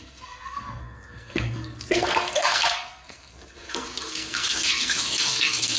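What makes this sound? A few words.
pouring water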